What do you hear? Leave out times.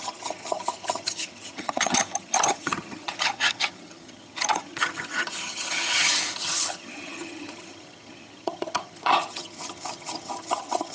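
Screwdriver working the screws on the back of a brass lock cylinder: rapid runs of small metallic clicks with occasional sharper clinks and a brief scrape of metal on metal.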